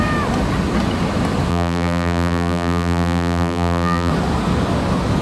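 Outdoor wind rushing and rumbling on a phone microphone, steady throughout. Faint distant voices come through, with a short high call just after the start and another brief one about three and a half seconds in.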